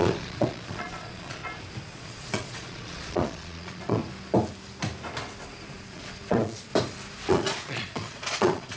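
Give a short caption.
Irregular scuffs, knocks and clicks of people moving and stepping carefully on a hard floor, about a dozen sharp ones spread unevenly, over a steady low hum.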